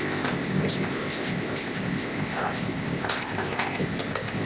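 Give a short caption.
Steady hum and hiss in a kitchen, with a few faint light clicks as a spoon stirs prawns into thick masala in a metal kadai.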